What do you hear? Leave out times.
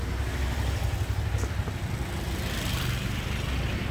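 Road traffic.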